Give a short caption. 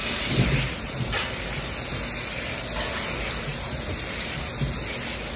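Butter sizzling and foaming in a hot wok as it is swirled around, a steady hiss.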